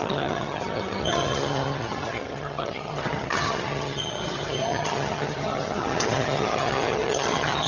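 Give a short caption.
Badminton rackets striking a shuttlecock during a rally.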